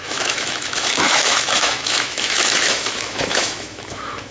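A plastic poly mailer crinkling and rustling as it is handled and opened and a manga volume is pulled out, with scattered sharp clicks; busiest about one to two seconds in.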